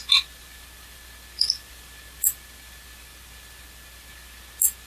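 Computer mouse clicking: about six short, separate clicks spread over a few seconds in near silence, the loudest a third of a second in.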